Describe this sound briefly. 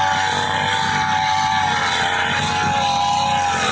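Backpack brush cutter's small petrol engine running at high speed, its pitch wavering up and down as the cutting head goes through tall grass.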